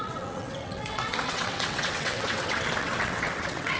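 Voices calling out in a gymnasium at a basketball game: a drawn-out shout falling in pitch right at the start, then a steady din of voices with many short, sharp sounds mixed in.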